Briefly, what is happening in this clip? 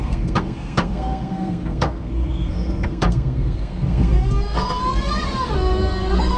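Electric forklift truck at work: a steady low hum with a whine that rises and falls as it drives, and frequent knocks and rattles from the mast and forks handling pallets.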